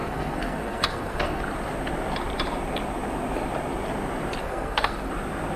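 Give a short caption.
Eating sounds: scattered small clicks and smacks from chewing and from fingers mixing rice on metal plates.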